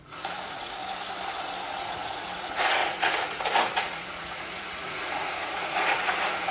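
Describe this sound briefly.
Tap water running into a plastic tub in a sink, filling it with soapy water.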